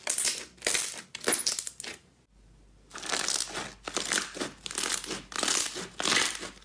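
Thick green slime being pressed and folded by hand, giving a quick series of crackling, squelching pops. There is a short pause about two and a half seconds in, then a denser run of crackles.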